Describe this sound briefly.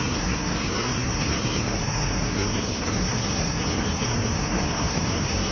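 Night insects, crickets by their sound, chirping in a steady high-pitched chorus over a constant low background rush.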